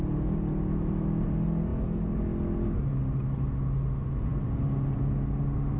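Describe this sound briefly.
VW Golf 7 GTI TCR's turbocharged four-cylinder engine under hard acceleration, heard from inside the cabin.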